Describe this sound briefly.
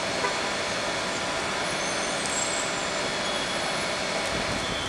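A New York City subway train running on elevated steel track, a steady rumbling noise.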